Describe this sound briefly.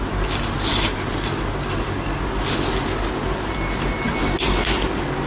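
Metal screw cap being twisted off a wine bottle.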